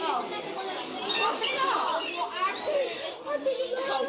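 Overlapping voices: people at a table talking over the chatter of a busy dining room.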